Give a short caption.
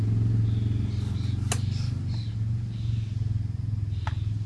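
A motor engine running steadily.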